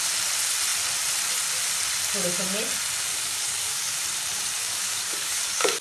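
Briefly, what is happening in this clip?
Soaked chana dal and its soaking water poured into hot oil and onion-tomato masala in a kadhai, sizzling steadily as it fries. A spatula stirs it, knocking against the pan a few times.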